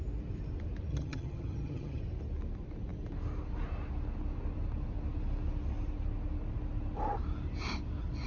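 Steady low rumble of outdoor city background noise with a faint steady hum, and a quick run of three or four short, sharp noises near the end.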